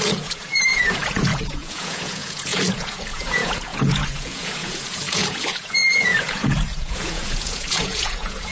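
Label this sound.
paddle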